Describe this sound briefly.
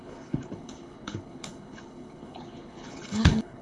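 Light handling sounds of a silicone mold being flexed and peeled off a cured epoxy resin tray.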